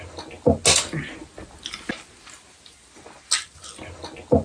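Close-up eating sounds: chewing and wet mouth noises. A few sharp smacks and clicks stand out, the loudest about half a second in and just before the end.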